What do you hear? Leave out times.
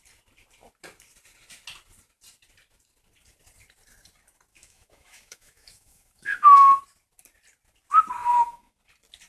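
Puppies whining: three loud, high whines that each fall in pitch, the third a double one.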